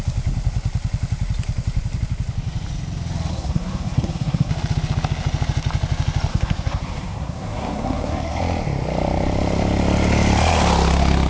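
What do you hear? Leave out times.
Suzuki DR 650 single-cylinder four-stroke enduro motorcycle engine being revved and eased off again and again as it is ridden off-road.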